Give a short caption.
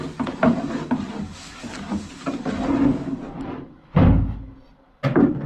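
Scattered knocks and clatter of objects being handled.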